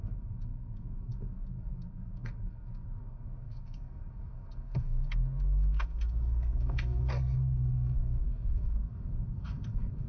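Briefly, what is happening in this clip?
A car driving in city traffic, with a steady low engine and road rumble.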